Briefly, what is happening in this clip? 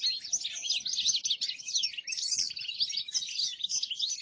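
Caged finches, European goldfinches and Eurasian siskins among them, twittering and singing over one another in a dense, unbroken chorus of quick high chirps and trills.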